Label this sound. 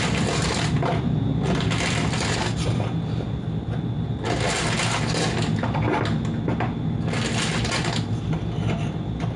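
biscuit wrapper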